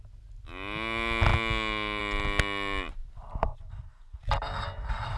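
A zebu cow mooing at close range: one long moo of about two and a half seconds, steady in pitch and dropping off at the end. About a second and a half later comes a shorter, rougher, breathier sound.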